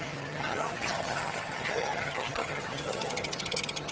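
Indistinct distant voices over a steady outdoor background noise, with two sharp knocks, about a second in and again past the halfway point.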